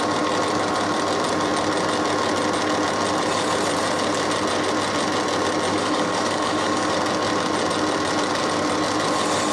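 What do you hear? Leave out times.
Myford lathe running, turning a boring bar inside a mild steel cylinder block.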